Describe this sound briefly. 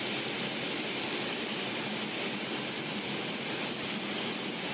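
Cabin noise of a C-130 Hercules in flight: its Allison T56 turboprop engines and propellers running in a steady, loud drone.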